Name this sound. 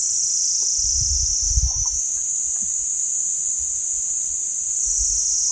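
insects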